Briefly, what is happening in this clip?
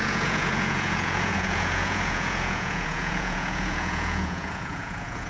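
Godrej forklift's engine running and revving up and falling back in several long swells, as the truck is driven and its hydraulic mast and paper roll clamp are worked.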